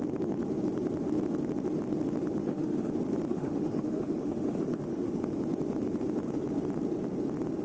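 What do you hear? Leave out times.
Steady cabin noise of an airliner climbing out after takeoff: jet engines and rushing air heard from inside the cabin, a constant low-pitched rumble with no changes.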